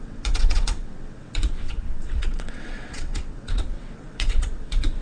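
Slow typing on a computer keyboard: a few keystrokes at a time, with pauses between the short runs of clicks.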